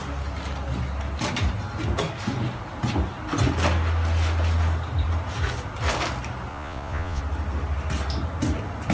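A low steady hum with a handful of short knocks and clatters scattered through it.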